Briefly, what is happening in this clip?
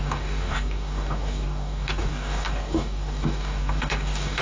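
Scattered small clicks and taps of hands working on boat electrical wiring and connectors, over a low steady hum.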